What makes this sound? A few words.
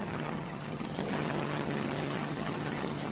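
explosion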